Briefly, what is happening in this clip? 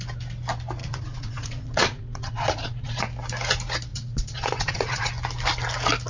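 Small cardboard product box being handled and opened.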